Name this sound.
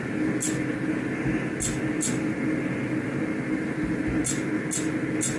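gaming machine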